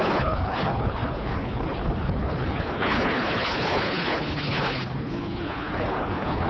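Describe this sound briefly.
Wind buffeting the microphone on a moving jet ski, with the watercraft's engine and rushing water spray beneath it.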